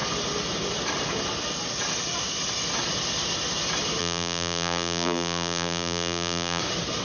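Sawmill band saw running and cutting lengthwise through a wooden plank: a loud, steady hissing whine of blade and motor. The cutting noise turns brighter for about a second, around one and a half seconds in.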